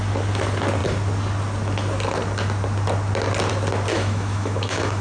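Scattered soft rustles and light taps of a child handling a picture book, with a steady low hum under them.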